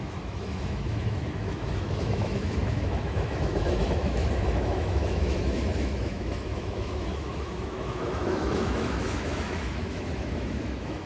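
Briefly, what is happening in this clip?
Freight cars of a long Canadian Pacific freight train rolling past at speed: a steady low rumble, with wheels clicking over the rail joints.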